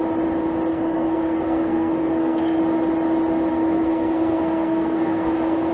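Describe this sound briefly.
Cabin noise of a Boeing 737-800's CFM56-7B turbofan engines in the climb, heard beside the wing.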